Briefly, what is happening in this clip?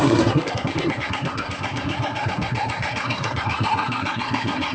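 Small engine of a motorised outrigger fishing boat running steadily under way.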